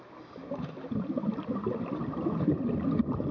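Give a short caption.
Scuba diver's breathing heard underwater.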